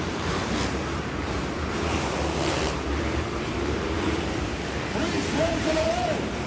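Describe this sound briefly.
Several motocross bikes racing on an indoor dirt track: a continuous loud wash of engine noise, with short rising and falling revs as riders accelerate and back off.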